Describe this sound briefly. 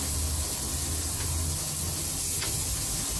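Meat and vegetables sizzling on an electric tabletop grill, a steady hiss with a few faint clicks.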